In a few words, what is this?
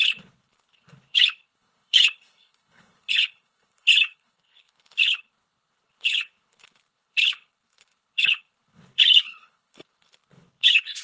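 budgerigar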